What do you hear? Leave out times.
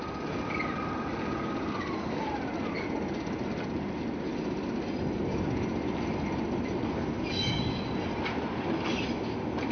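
Class 73 electro-diesel locomotive moving a rail head treatment train slowly through a yard: a steady rumble of the locomotive and wagons.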